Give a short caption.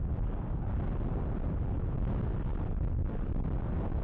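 Wind buffeting the microphone: a loud, steady rush of noise, heaviest in the low end.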